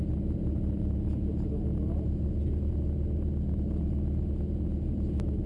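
Rally car engine idling steadily with a deep, even rumble, heard from inside the caged cabin.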